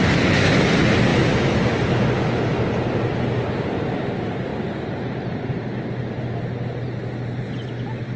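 CRRC high-speed electric train rushing away after passing at speed, its wind and rail noise fading steadily over several seconds. A low steady hum continues underneath.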